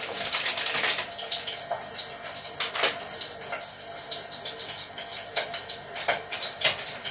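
Plastic food wrapper crinkling and rustling in the hands as a pack of cottage cheese is unwrapped, with a few sharper crackles.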